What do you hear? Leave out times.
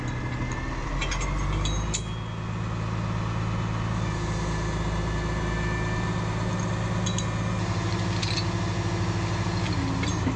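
Tow truck engine running steadily.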